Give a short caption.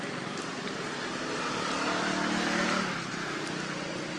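Outdoor background of road traffic at a distance, swelling and fading a few times as vehicles pass.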